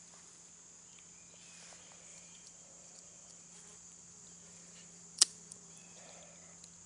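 Steady high drone of insects, with one sharp click about five seconds in and a few faint ticks after it as a small knife pries at the shell of a roasted hickory nut.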